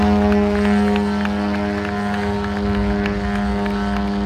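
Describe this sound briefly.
Engine and propeller of a radio-controlled aerobatic model plane.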